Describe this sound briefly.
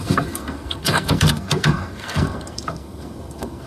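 Irregular metallic clinks, taps and rattles of steel brackets, hardware and hand tools being handled, with a few sharper knocks.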